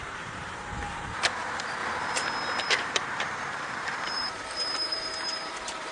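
Farm machinery running steadily, with scattered sharp clicks and knocks, several in quick succession in the first half.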